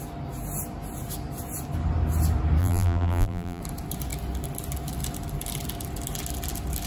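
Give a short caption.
Paintbrush scrubbing paint onto a rough textured wall over paper masking tape.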